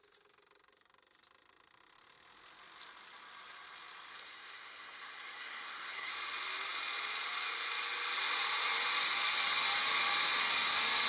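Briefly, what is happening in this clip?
Homemade electric car's DC traction motor free-revving with no load.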